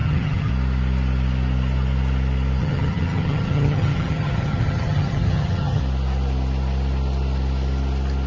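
Yanmar ride-on rice transplanter's engine running steadily as the machine moves along the paddy, planting.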